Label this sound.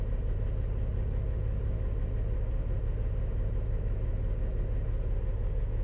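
truck engine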